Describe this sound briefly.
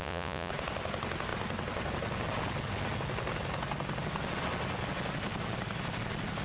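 Two Boeing CH-47 Chinook twin-rotor helicopters flying low and setting down, their rotors giving a loud, steady, fast chop over the turbine noise.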